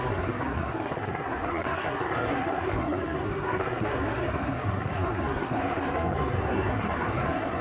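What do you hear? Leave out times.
Steady engine and turbine noise from the ground support vehicles around the landed Space Shuttle orbiter, with a faint whine that wavers in pitch now and then.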